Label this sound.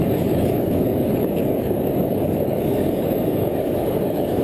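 ship launch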